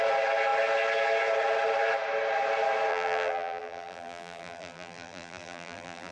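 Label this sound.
steam whistle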